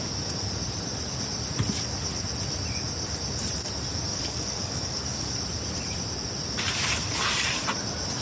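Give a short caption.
Steady high-pitched insect drone.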